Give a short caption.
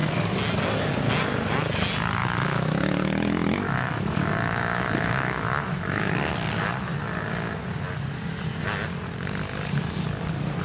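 Enduro dirt bikes racing past close by, one after another, engines revving with pitch rising and falling as riders open and close the throttle over rough ground.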